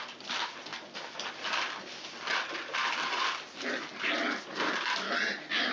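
Puppies play-fighting on newspaper: sheets rustling and an empty plastic bottle crackling as they mouth and drag it, with small puppy whimpers, more of them in the second half.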